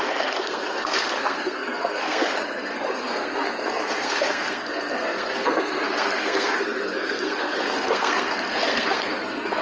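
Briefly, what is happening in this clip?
Muddy floodwater rushing and churning over a flooded road: a steady wash of water noise.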